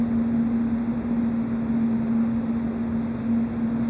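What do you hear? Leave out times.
Garbage truck's hydraulic packer running on the engine-driven pump, a steady whine over the diesel's hum.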